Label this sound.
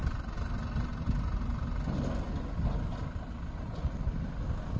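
diesel engine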